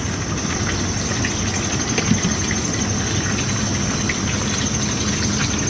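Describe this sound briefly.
A steady low mechanical hum with a thin, steady high tone above it, and a few faint light ticks scattered through.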